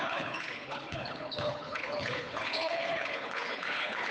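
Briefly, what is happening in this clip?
A basketball being dribbled on a hardwood gym floor during live play, with voices of players, coaches and spectators throughout.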